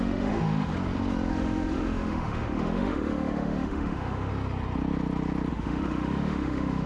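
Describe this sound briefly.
Dirt bike engine running hard, its revs rising and falling over and over.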